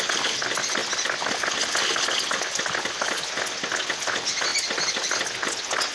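Water pattering and dripping in many small irregular drops on a shallow, sack-lined pond floor.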